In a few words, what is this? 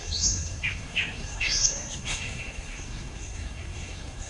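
bird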